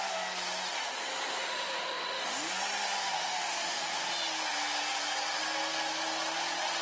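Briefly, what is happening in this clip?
Two-stroke chainsaw revved up and cutting into a door, its engine note sagging and wavering under load.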